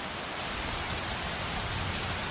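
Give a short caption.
Steady rain falling on a hard surface, an even hiss throughout. Three brief low rumbles come through it.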